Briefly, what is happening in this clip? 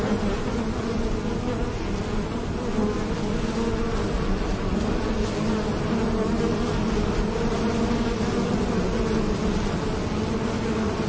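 Many honeybees buzzing at a hive entrance as foragers land and take off, a steady, wavering hum.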